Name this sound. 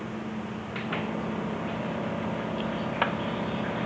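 teapot lid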